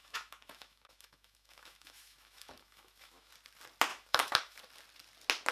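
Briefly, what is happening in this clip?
Black plastic mailer bag and clear shrink wrap crinkling and tearing as a parcel is cut open with scissors and pulled apart, in irregular loud bursts of sharp crackles.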